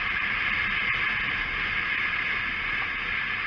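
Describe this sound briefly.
Suzuki V-Strom 650's V-twin engine running as the motorcycle rides a dirt road, with rushing wind noise on the microphone.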